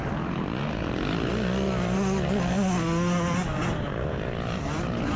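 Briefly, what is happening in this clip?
Motocross dirt bike engine at race pace.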